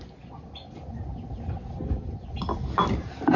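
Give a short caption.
Stone hand roller (metlapil) scraped back and forth over a volcanic-stone metate, grinding chipotle chiles into paste. The gritty scraping comes in four bouts with short pauses between them.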